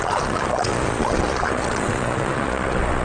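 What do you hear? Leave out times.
Creek water sloshing around a wading angler and a landing net at the surface.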